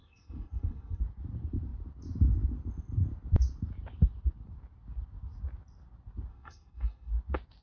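A few short, high bird chirps over an uneven low rumble that comes and goes, with a couple of sharp clicks about halfway through.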